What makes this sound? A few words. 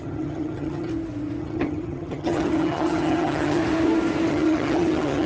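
train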